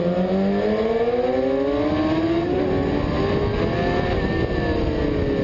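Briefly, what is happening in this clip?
Superbike engine at track speed under heavy wind rush.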